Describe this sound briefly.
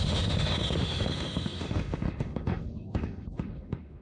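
Fireworks going off.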